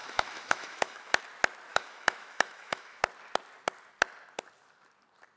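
Audience applause, with a loud, regular series of sharp claps about three a second standing out on top of it; it all dies away about four and a half seconds in.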